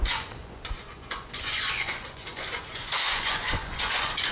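Stainless steel backpacking cook-kit parts (a thin perforated windscreen, pot lid and small stove) being handled and set down on a stone countertop: a series of irregular metal clinks and rattles, some with a brief ringing.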